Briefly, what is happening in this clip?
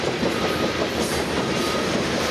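Freight train cars rolling past: a steady, loud rumble and clatter of steel wheels on the rails.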